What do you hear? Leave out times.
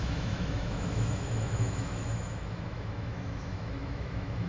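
A low steady drone.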